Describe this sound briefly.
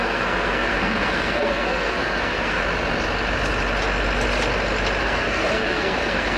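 Diesel engine of a JCB backhoe loader running steadily.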